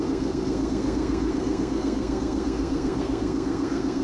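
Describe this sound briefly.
Steady low vehicle rumble with a fast, even pulsing that holds unchanged.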